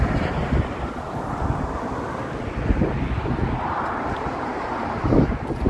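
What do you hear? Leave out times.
Wind buffeting the microphone: a steady low rush.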